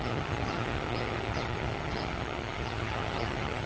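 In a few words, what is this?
ocean waves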